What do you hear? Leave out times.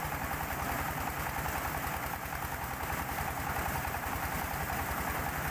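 Diesel-driven corn sheller running steadily under load as corn is fed through its threshing drum, with shelled kernels pouring out, a continuous, unchanging mechanical din.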